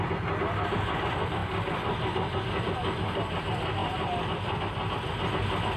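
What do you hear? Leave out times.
Wheels and bogie of a passenger train at speed: a steady, loud rumble of steel wheels on the rails with the rattle of the running gear.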